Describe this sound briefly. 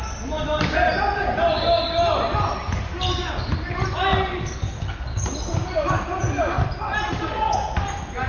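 Basketball being dribbled on a hardwood gym floor, with scattered shouts and chatter from players and spectators, echoing in a large hall.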